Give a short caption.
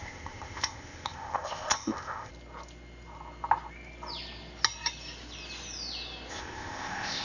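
A metal fork clinking and scraping in a ceramic bowl as canned tuna is mashed.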